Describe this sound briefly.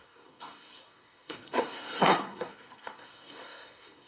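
A drawer is pulled open and rummaged through.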